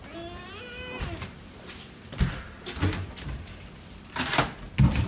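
Domestic cat meowing while waiting to be fed: one rising meow about half a second in, lasting nearly a second, and another starting just before the end. A few soft knocks in between and a sharper thump near the end.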